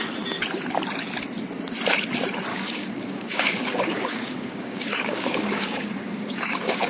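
Water rushing and splashing against the hull of a moving boat, in uneven surges.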